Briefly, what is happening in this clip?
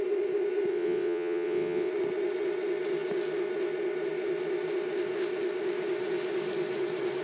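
Model Union Pacific diesel locomotive running on its layout.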